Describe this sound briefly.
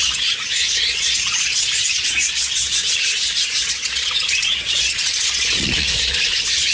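A flock of budgerigars chattering and warbling without a break, with a few brief low thumps.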